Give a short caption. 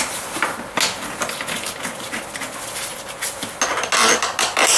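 Plastic air filter housing being handled and pushed back into place: irregular clicks, knocks and rattles of hard plastic.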